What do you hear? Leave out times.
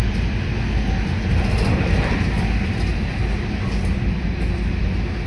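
Stadler GTW-D diesel-electric railcar under power, heard from inside the passenger cabin next to its engine module. The diesel engines run hard with the electric traction motors, over a steady low rumble of the wheels on the rails.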